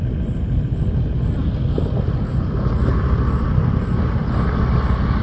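Honda Postie bike's small single-cylinder four-stroke engine running steadily, growing gradually louder.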